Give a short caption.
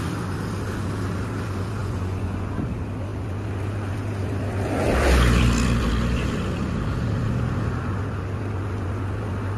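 Road traffic: vehicles passing by one at a time.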